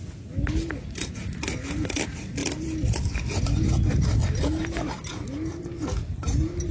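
Sharp cracks and crunches of a floor-mounted curved cutting blade (aruvamanai) slicing through a pomfret's skin and backbone, at irregular intervals. Behind it, a low call rises and falls about once every two-thirds of a second.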